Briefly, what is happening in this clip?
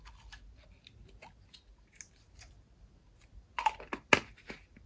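Slime being squeezed and mixed by hand.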